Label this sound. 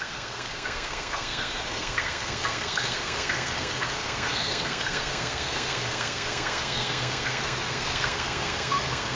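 ambience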